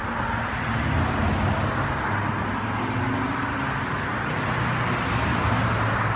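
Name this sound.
honeybees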